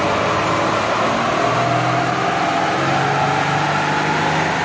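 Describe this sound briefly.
Vehicle running under load on a chassis dynamometer during an acceleration ramp, engine climbing from about 1,900 to 3,300 rpm as road speed rises from about 40 to 70 mph.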